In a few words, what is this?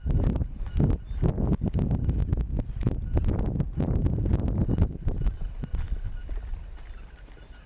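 wind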